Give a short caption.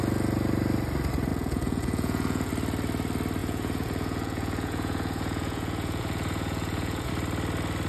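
Kubota RA30 walk-behind rice binder's small engine running steadily as the machine cuts and ties rice.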